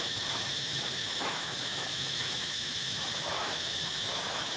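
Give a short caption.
Insect chorus: a steady, high-pitched drone.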